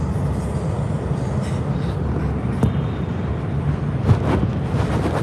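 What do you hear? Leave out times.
Phone microphone handling noise: scrapes and several sharp knocks as the phone is gripped and moved in the hand, over a steady low rumble.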